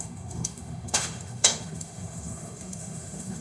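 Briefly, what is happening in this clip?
Wooden spoon stirring potatoes and peas in a bubbling curry in a metal pot.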